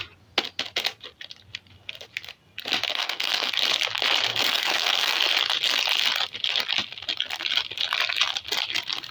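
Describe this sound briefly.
Plastic candy and lollipop wrappers crinkling and crackling under fingers as they are handled, in two long spells with a quieter stretch of a few light clicks between them.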